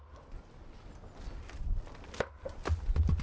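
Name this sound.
axe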